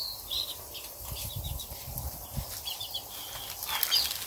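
Small birds chirping faintly, short high chirps scattered through, over a low rumble. A faint hiss begins near the end.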